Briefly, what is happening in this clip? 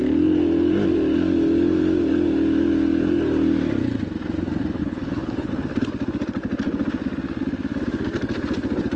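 KTM dirt bike's single-cylinder engine under way on a trail ride, revs rising and falling with the throttle.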